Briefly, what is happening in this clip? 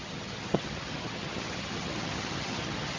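Steady hiss of videotape noise under colour test bars, slowly growing louder.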